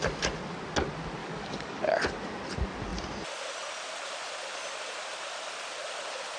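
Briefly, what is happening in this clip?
Metal parts of a riding-lawnmower transmission clinking and knocking as it is put back together by hand, in scattered sharp strikes.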